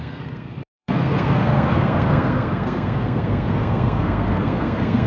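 Steady road traffic noise from passing vehicles, starting after a brief silent cut about a second in.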